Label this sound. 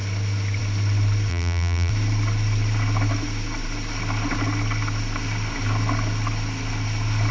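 boat engine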